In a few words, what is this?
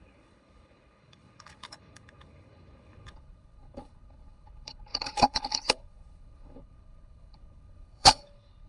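air rifle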